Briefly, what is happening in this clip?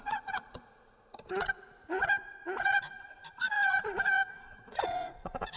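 Daxophone.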